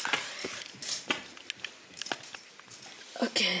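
Window-blind slats clicking and clattering a few times, in separate sharp taps, as they are pushed aside by hand.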